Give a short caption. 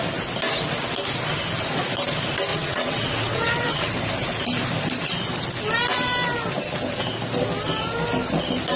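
Metal spoon scraping and clinking against a steel wok as stir-fried food sizzles, with an animal giving short rising-and-falling calls several times.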